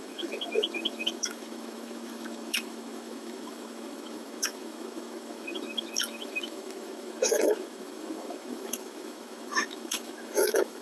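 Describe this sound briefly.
Close-up eating sounds of rice noodles with soup eaten by hand: scattered sharp lip smacks and mouth clicks while chewing.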